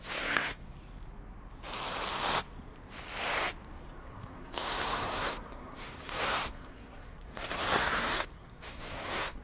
Shoes dragging on gravel OWI
shoes dragging on gravel
dragging, gravel, shoes